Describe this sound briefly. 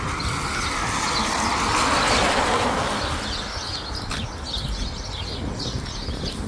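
Footsteps on a wet footpath.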